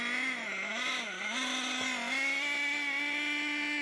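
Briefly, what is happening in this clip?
Hot Bodies Lightning GT radio-controlled car's nitro engine running, revving up and down under throttle.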